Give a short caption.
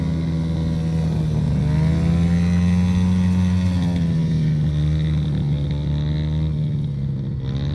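Yamaha TT-R50's small single-cylinder four-stroke engine running as the dirt bike is ridden, its pitch rising and falling repeatedly with the throttle, over a steady low hum.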